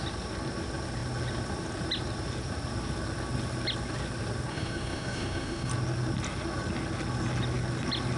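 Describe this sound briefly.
Red dun quarter horse gelding loping under saddle on soft arena dirt, its hoofbeats a faint regular beat beneath a steady high-pitched outdoor hiss and whine. A few sharp clicks stand out.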